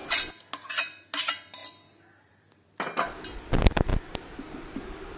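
A spoon scraping melted chocolate out of a steel pot into a steel mixer jar, with scattered scrapes and clinks. There is a short stretch of silence about two seconds in, then a few sharp knocks of the spoon against the jar about four seconds in.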